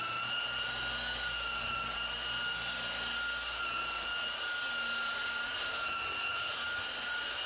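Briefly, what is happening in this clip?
DeWalt rotary buffer with a wool pad running at steady speed on car paint, a steady high-pitched motor whine, as compound is worked into dry, worn paint in the first cutting stage.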